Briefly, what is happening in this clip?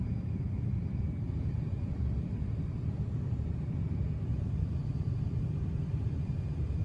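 Steady low rumble on the flight deck of a Fokker 100 jet airliner on approach, from airflow and its rear-mounted Rolls-Royce Tay turbofans.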